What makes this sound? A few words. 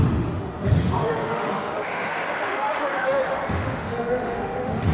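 basketball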